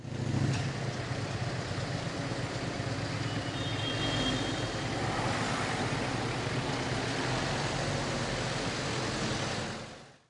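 City street traffic: a steady rumble of passing cars and trucks, fading out near the end.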